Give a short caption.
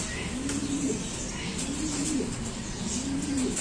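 Pigeon cooing in a steady series.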